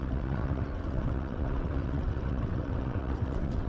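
Motorbike on the move: a steady rumble of engine, tyres and wind on the microphone.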